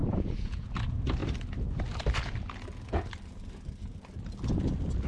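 Wind buffeting the microphone as a low rumble, with scattered knocks and clatter from handling a landing net and gear on a fishing boat.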